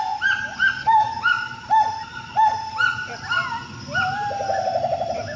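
Male gibbon calling: a run of loud whooping hoots, about two a second, each sweeping sharply up and down in pitch. Near the end comes a longer note that breaks into a fast quavering trill.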